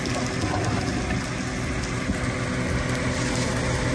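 Hash browns and sausages sizzling on an electric griddle over a steady low hum, with two light clicks about a second and two seconds in.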